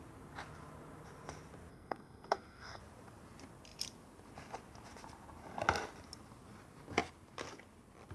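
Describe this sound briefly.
Cardboard retail box being handled and turned over on a wooden table: scattered taps, light scrapes and a few sharp clicks of fingers and box edges.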